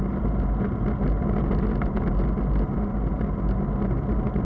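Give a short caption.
Bicycle riding along a wet asphalt road: a steady rumble of wind on the microphone and tyre noise.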